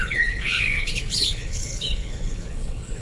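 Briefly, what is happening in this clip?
Wild songbirds chirping and singing in a steady stream of short, high calls and trills, over a faint steady low hum.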